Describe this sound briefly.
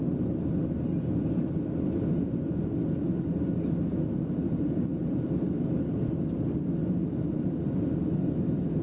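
Boeing 737-700 cabin noise during the climb after takeoff: a steady rumble of airflow and its CFM56-7B engines.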